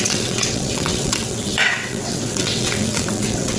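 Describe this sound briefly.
Small scattered clicks and scrapes of a screwdriver working the screw terminals of a 3D-printer mainboard as power wires are fitted.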